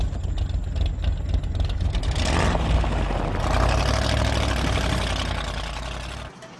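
A car engine running with a loud, deep low-pitched sound that stops abruptly about six and a half seconds in.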